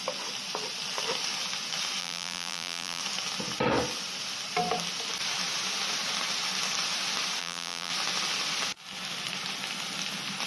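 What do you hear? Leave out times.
Chopped onion sizzling gently in olive oil in a nonstick frying pan.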